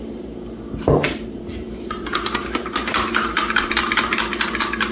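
A single hard knock about a second in, then a stirring stick clicking rapidly against the side of a cup, several taps a second, as paint is mixed.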